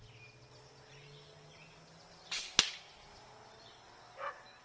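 A single shot from an AirForce Talon SS .177 pellet rifle with a suppressor, set to low power: a short muffled report, then a sharp snap about a third of a second later as the pellet arrives downrange.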